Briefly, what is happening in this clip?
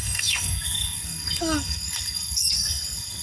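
Macaques giving a few short calls that slide in pitch.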